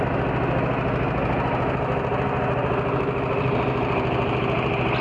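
Small motorboat's engine running steadily, a loud even drone that holds one pitch throughout.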